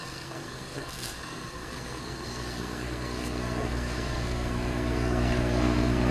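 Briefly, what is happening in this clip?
Low, steady, engine-like drone with several held tones.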